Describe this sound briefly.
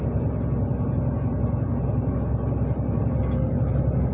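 Loaded lorry's diesel engine and road noise heard from inside the cab while driving at speed, a steady low rumble.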